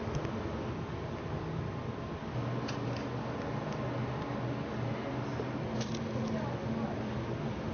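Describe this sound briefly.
Bakery workroom noise: a steady machine hum with scattered clinks and knocks of a steel mixing bowl, spatula and cake tins as sponge batter is scraped and poured.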